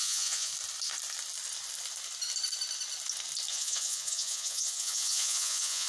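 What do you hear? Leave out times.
Banana-flower and gram-flour chop mixture deep-frying in hot oil in a metal wok: a steady crackling sizzle full of small pops.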